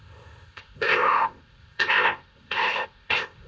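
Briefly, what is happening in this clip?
Paring knife scraping against quince flesh and a wooden cutting board.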